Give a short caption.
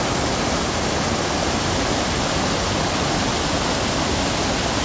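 Torrent of a swollen mountain stream rushing over rocks and small cascades: a steady, loud, unbroken wash of white water.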